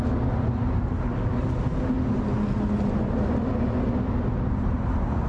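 A steady, loud motor drone with a low rumble under it: some engine running continuously.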